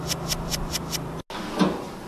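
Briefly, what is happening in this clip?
Handling noises at a gas grill: a sharp metal knock, a louder clatter.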